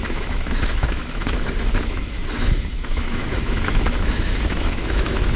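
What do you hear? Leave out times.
Mountain bike riding fast down a dirt singletrack: tyres rumbling over the ground, with frequent clicks and rattles from the bike and steady low wind buffeting on the microphone.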